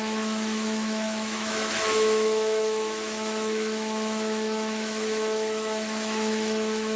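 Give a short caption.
High-speed five-ply corrugated paperboard production line running: a loud, steady machine hum with one strong low tone and its overtones.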